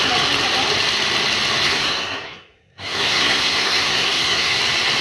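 Electric mini chopper's motor running as its blade chops onion, pulsed by the button. It runs for about two and a half seconds, stops briefly, then runs again.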